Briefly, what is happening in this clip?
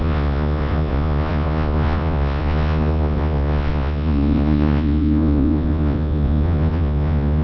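Wind rushing over the microphone of a moving motorcycle, with the bike's engine running underneath; the engine's pitch rises briefly a few times as the throttle opens.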